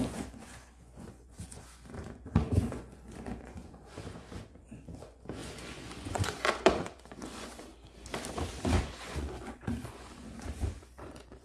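Cardboard shipping box being handled and opened: flaps scraping and rustling, with irregular knocks and thunks, the loudest about halfway through, as a boxed toy blaster is pulled out.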